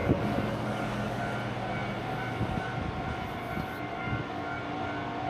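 Steady drone of heavy diesel truck engines running on the haul road, with a few steady tones held above it.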